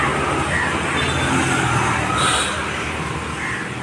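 Road traffic: a motor vehicle passing, its engine and tyre noise swelling and then fading over the last second or so. A brief high chirp sounds about two and a half seconds in.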